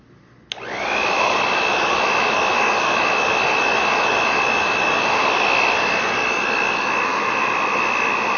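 Hand-held InfinitiPRO by Conair hair dryer switched on with a click about half a second in, its motor quickly rising to a steady high whine over the rush of blown air, running steadily on.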